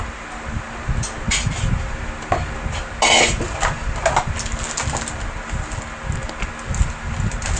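Handling noises: scattered light clicks and knocks, with one louder sharp burst about three seconds in.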